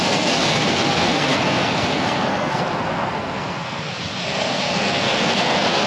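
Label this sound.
ocean waves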